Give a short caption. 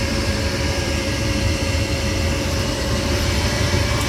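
Gas furnace motor running.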